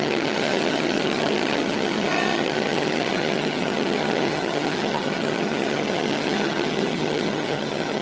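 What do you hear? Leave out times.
Suburban electric multiple-unit train passing close by.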